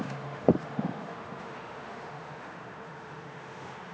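Steady outdoor background noise of a car lot with a faint low hum, broken by a sharp click a little under half a second in and a few small knocks.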